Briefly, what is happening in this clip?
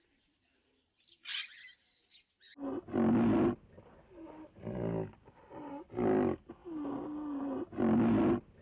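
A series of different animal calls.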